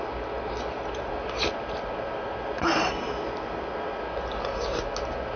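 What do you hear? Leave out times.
Eating sounds from a bowl of fish cake soup over a steady background hum: a few sharp clicks or knocks.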